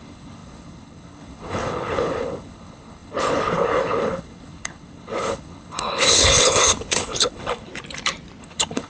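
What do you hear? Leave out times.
A person eating kimchi ramen porridge from a spoon.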